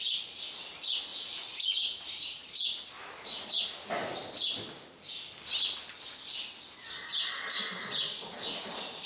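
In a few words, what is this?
bird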